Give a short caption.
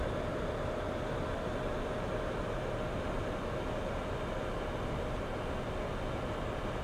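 IQAir Atem car air purifier fan running: a steady, even airy whoosh with a faint steady whine through it.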